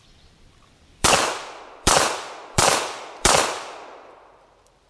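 Four shots from a Smith & Wesson M&P9 2.0 9mm pistol, fired about three quarters of a second apart, each trailing off in a short echo.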